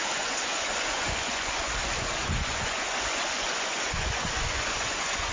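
Shallow stony stream running over rocks: a steady babbling rush of water, with a few brief low rumbles.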